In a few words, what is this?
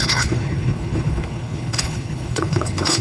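metal parts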